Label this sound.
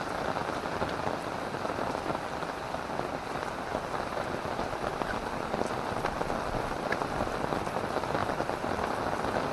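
rain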